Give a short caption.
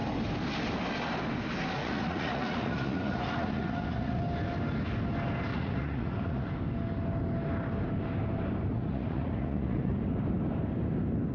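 Jet airliner engines: a heavy rumble with a whine that slowly falls in pitch as the aircraft passes and moves away.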